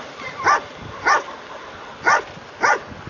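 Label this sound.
dog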